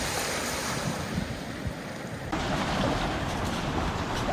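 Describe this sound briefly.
Small sea waves washing onto a pebble shore, with wind.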